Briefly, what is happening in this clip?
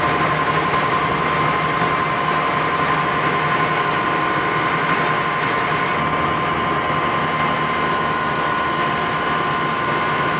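A mobile paper-shredding truck's machinery running: a steady mechanical clatter with a constant high whine, and a few light knocks part-way through.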